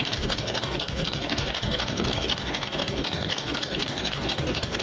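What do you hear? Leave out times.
Benchtop power hammer running, its electric motor and belt drive making a steady sound.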